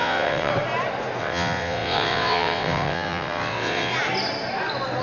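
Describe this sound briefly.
Volleyball rally in a gymnasium.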